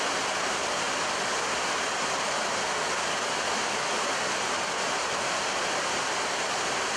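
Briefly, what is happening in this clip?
Steady rush of airflow noise on the flight deck of an Airbus A320 descending with its engines at idle thrust, even and unbroken throughout.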